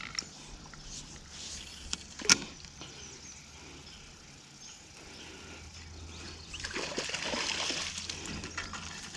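Water splashing and sloshing in the last few seconds, a hooked rainbow trout thrashing at the surface of a shallow creek as it is brought in, preceded by one sharp click about two and a half seconds in.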